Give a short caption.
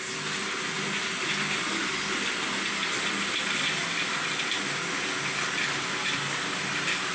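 Electric model trains running on a three-track layout.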